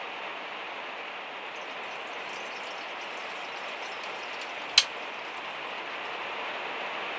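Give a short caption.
Rain on a van's metal roof, a steady hiss, with a few sharp knocks and clicks as small things are handled on the table.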